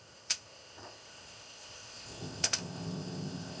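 Propane camp burner being lit: two sharp igniter clicks, about half a second and two and a half seconds in, then the burner catching with a steady rush of gas and flame that grows louder.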